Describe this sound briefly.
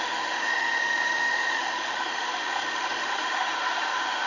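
Dremel Moto-Saw switched on and running with a steady whine.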